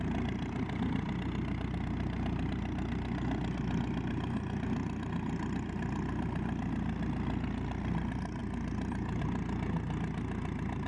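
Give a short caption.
Holt 5-ton artillery tractor's engine running steadily at low revs as the crawler moves slowly along.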